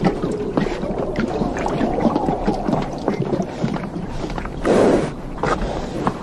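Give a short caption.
Namib Desert horses drinking at a water trough: water splashing and sloshing in many short, irregular strokes as their muzzles work the water.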